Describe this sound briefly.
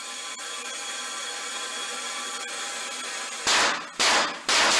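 A homemade propane-fed, spark-ignited pulse detonation engine.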